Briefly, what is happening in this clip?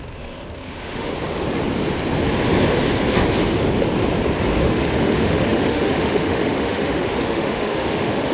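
Ocean surf rushing up the beach.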